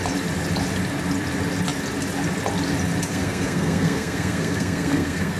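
Carrot strips and minced garlic sizzling in hot oil in a nonstick wok, stirred with a spatula that gives small scattered scraping ticks. A steady low hum runs underneath.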